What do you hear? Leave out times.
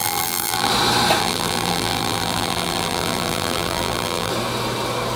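Butcher's vertical meat band saw cutting through a beef rib section for tomahawk steaks.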